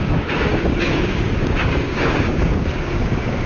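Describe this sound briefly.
Heavy bus driving over a ferry's steel ramp and deck: a steady low rumble.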